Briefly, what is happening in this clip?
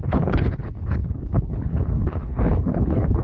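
Strong wind buffeting the microphone in uneven, gusting surges.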